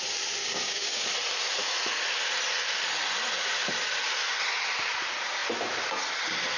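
Skin-on chicken pieces sizzling in hot oil with onions and garlic in a stainless steel pot, browning, stirred with a wooden spatula. A few light knocks of the spatula against the pot are heard now and then through the steady sizzle.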